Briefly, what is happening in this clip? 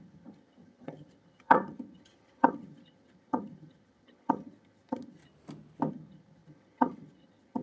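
Hand work on a metal lathe's tailstock, pressing a fitting into a 3D-printed plastic wheel held in the chuck.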